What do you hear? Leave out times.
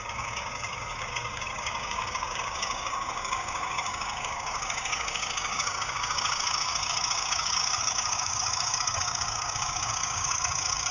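Sound decoder in a Heljan OO-gauge Class 26 model diesel locomotive, played through the model's small speaker: two short horn blasts.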